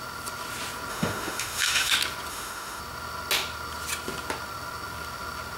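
A few sharp clicks and taps from hands handling a shrink-wrapped LP record jacket and a plastic box cutter. There is a quick cluster of clicks about two seconds in, the loudest of them near the end of it, then one more click a second and a half later and a couple of light ticks.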